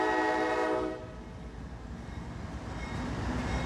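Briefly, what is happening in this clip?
Norfolk Southern freight diesel locomotive sounding its multi-chime air horn in four blasts, long, long, short, long, the grade-crossing signal. Between the blasts the heavy diesel engine rumble builds as the lead unit pulls past at low speed.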